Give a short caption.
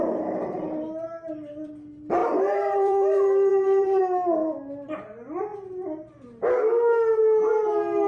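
Dog howling, a run of long howls with short breaks between them, many trailing off downward in pitch, set off by the noon tornado sirens.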